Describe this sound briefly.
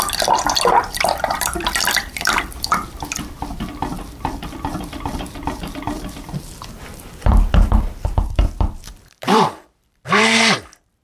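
Liquid sloshing and splashing in a glass jug, with a stick blender run in three short pulses whose motor whine rises and falls, mixing oils and lye solution into soap batter.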